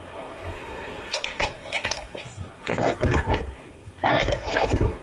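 A camera being handled and set down, giving scattered clicks and knocks with louder clattering bumps about three seconds in and again near the end.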